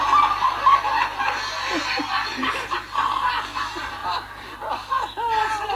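People laughing: chuckles and snickers in repeated bouts.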